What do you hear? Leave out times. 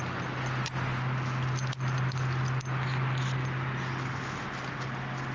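Steady rushing traffic noise from a nearby interstate highway.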